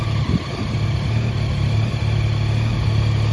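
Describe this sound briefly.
Yamaha Tracer 9 GT's 890 cc inline-three engine idling steadily.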